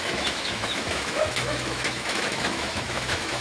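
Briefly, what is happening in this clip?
Doves cooing in short, low, repeated phrases, over a steady hiss. Light clicks and scrapes of a kitchen knife peeling the skin off a mango.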